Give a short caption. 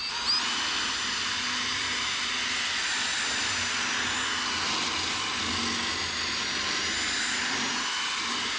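DeWalt cordless drill boring out a hole in a push mower's metal handle to fit the thicker Z-bend of a replacement drive cable. After a few light clicks.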